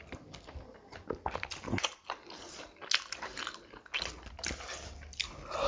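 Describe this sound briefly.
Close-miked eating sounds: crunching and chewing of raw salad greens and vegetable strips.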